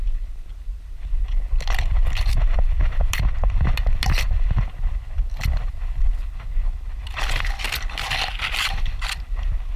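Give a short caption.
Tall grass brushing and scraping against a GoPro worn on a dog's harness as the dog moves through a meadow, over a steady low rumble of knocking from the dog's movement.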